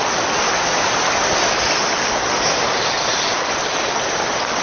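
A shallow mountain river rushing steadily over rocks.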